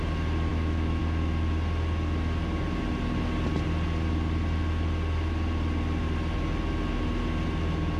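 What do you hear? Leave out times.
Steady cabin drone of a Piper Twin Comanche PA-30B's two four-cylinder Lycoming engines and propellers in flight, on approach with the gear down.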